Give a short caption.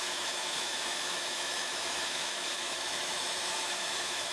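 Small electric belt sander running steadily while the cut ends of short metal pipes are smoothed against the belt.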